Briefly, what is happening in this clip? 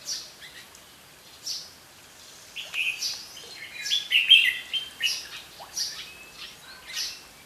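Red-whiskered bulbuls calling and singing in short, chirpy phrases with sharp high notes, coming in bursts with brief gaps.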